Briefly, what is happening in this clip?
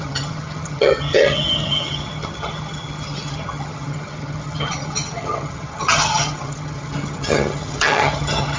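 Metal kitchen utensils clanking and scraping against steel pots and a flat dosa griddle, with a handful of sharp knocks standing out, over a steady low hum.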